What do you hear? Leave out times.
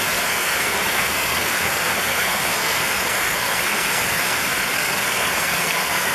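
Water from a small rock waterfall cascading over boulders into a pool.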